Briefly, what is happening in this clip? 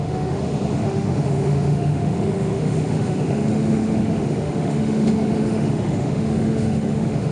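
Engine of a large route bus running as it drives through town, heard inside the passenger cabin.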